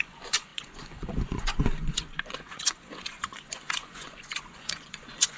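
People eating with their fingers and spoons, with chewing and lip-smacking mouth noises and scattered small clicks. There is a louder stretch about one and a half seconds in.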